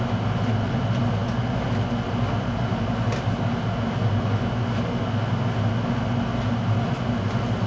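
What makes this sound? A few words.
fan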